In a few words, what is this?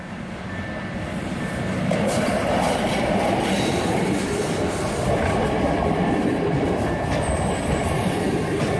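passenger train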